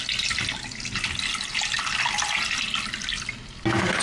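Water pouring from a glass measuring cup into a pot of instant noodles, a soft steady splashing. About four seconds in, a louder crinkling of a plastic snack packet being shaken out over the pot.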